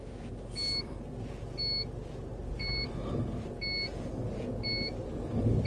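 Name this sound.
reverse buzzer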